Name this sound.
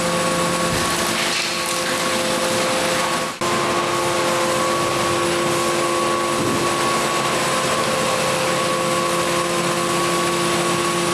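machinery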